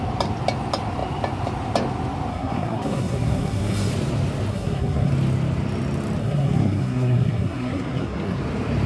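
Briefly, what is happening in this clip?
Street ambience: motor traffic running.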